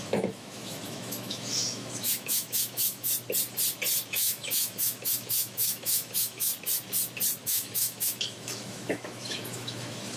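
A single knock about half a second in, then a hand-held trigger spray bottle of Shout stain remover squirted rapidly over and over onto clothes, about four short hissing sprays a second for some six seconds, drenching the fabric.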